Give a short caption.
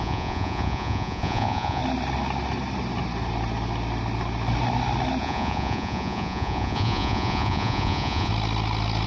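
Mahindra Arjun Novo 605 DI-MS tractor's diesel engine running under load in deep paddy mud.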